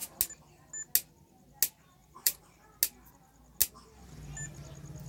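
Pliers' cutting jaws snipping thin wires, seven sharp clicks over about four seconds, followed by a low rumble near the end.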